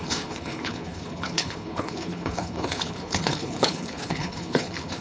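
A gloved hand squishing and mixing wet chopped onion, tomato and herbs in a plastic tub: irregular wet squelches and small clicks.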